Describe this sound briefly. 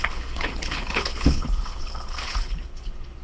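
A tabby cat climbing about a wooden shelf unit: scattered light clicks, taps and scrabbles of claws and paws on the wood, over a steady low hum.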